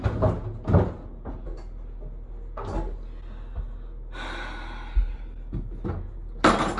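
Kitchen cupboard doors and drawers being opened and shut during a search for a hand mixer: scattered knocks and clacks, a longer sliding rush about halfway through, and a loud short burst near the end.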